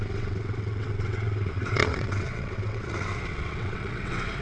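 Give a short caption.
Dirt bike engine running under way, heard from the rider's helmet camera.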